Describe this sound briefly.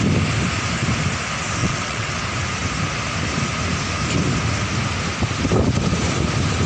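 Heavy surf: large waves breaking and rushing up a rocky shore, with strong wind buffeting the microphone in irregular low rumbling gusts.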